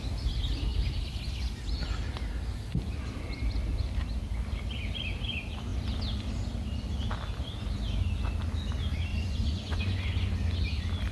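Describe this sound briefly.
Songbirds chirping and singing in the trees in short repeated phrases, over a steady low rumble.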